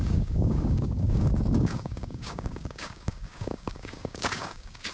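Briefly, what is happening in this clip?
Footsteps crunching through thin snow at a walking pace, a steady run of short crunches. Several gusts of wind buffet the microphone with a low rumble.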